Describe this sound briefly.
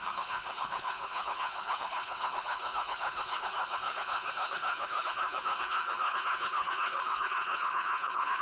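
N scale model steam locomotive and freight train running along the layout track, a steady running noise with a fast, even pulse that grows louder as the train nears.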